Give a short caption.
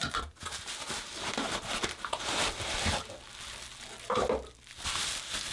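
Plastic packaging wrap crinkling and rustling as a ceramic shaving mug is unwrapped by hand, in uneven handfuls with short pauses.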